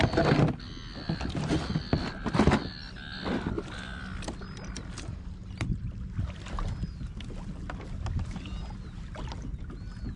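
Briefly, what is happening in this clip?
Water and handling noises aboard a fishing kayak.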